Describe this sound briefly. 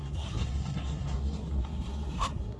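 Dry leaf litter rustling and crackling as someone moves and handles the forest floor, over a steady low hum.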